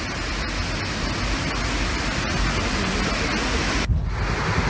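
Landslide: a steady rushing rumble of rock and dirt sliding down a steep hillside, with a few faint clicks of falling stones. It breaks off for a moment about four seconds in, then carries on.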